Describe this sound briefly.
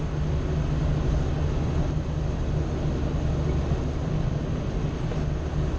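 Cummins ISX diesel engine of a Kenworth W900L tractor running under way, heard inside the cab with road noise.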